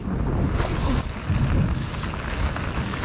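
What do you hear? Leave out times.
Wind buffeting an action camera's microphone while a mountain bike rolls fast over asphalt, gravel and grass, its tyres rumbling.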